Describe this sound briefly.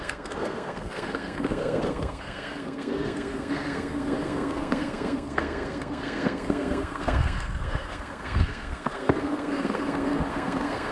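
Mountain bike rolling along a dirt singletrack trail: tyres running on packed dirt and leaves with a steady hum and rattle, broken by short low thumps as the bike goes over bumps.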